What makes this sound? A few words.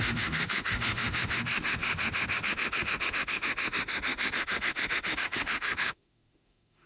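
bow drill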